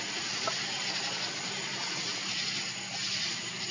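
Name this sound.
ambient hiss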